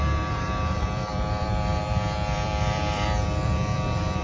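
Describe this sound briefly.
Electric hair clipper buzzing steadily as it trims hair around the ear, its tone shifting slightly a few times.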